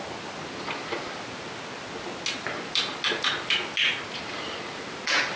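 Mouth clicks and lip smacks from tasting a mouthful of beer: a quick run of about seven short, sharp clicks midway, then one louder click near the end.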